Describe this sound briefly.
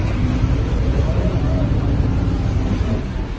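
A low rumble.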